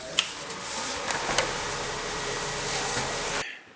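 Steady mechanical background noise with a couple of faint clicks, cut off abruptly near the end.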